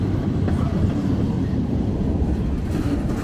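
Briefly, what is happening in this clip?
Freight locomotive's chord horn sounding a series of blasts at a grade crossing.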